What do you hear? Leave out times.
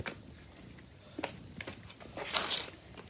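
Scattered scuffs and steps of a child's shoes on concrete, in short bursts.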